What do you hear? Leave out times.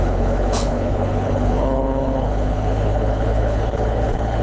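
BMW adventure motorcycle riding through city traffic at moderate speed: a steady low engine and wind rumble.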